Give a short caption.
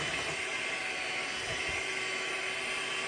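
Electric hand mixer running with a steady motor whine, its beaters whipping a thick cream-cheese cheesecake filling.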